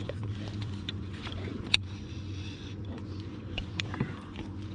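A steady low hum runs throughout, with light scattered clicks and taps over it.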